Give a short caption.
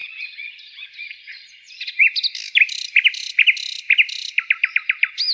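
Songbirds singing.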